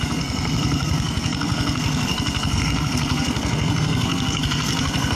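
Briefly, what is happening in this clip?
4GK-90 reaper binder's 6.6 hp water-cooled diesel engine running steadily under load as the machine cuts grain, with a dense low rhythmic pulse.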